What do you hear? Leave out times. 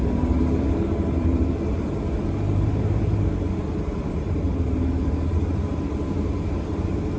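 Volvo B7TL double-decker bus's engine pulling under way, heard from the upper deck. Its blown exhaust is in the sound.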